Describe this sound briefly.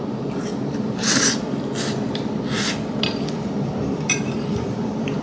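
A person chewing a mouthful of pad thai, with a few short breathy puffs through the nose and light clicks of a metal fork and spoon.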